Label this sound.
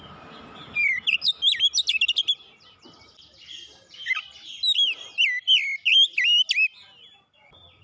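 magpie-robin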